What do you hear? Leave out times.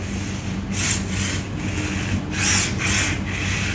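Robi robot's servo motors whirring in short bursts as it steps backward, several bursts in a row, roughly one per leg movement.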